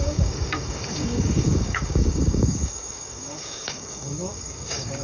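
Steady high-pitched chorus of insects, with low rustling over the first few seconds and a single sharp click a little before four seconds in.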